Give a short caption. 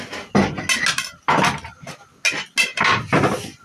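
Metal ladle clinking and scraping against a wok and a plate as a whole boiled chicken is lifted out and set down.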